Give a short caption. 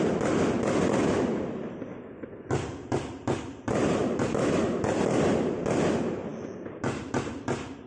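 A 152-shot compound fireworks cake with 30 and 25 mm tubes, in a straight-and-fan pattern, firing in rapid runs.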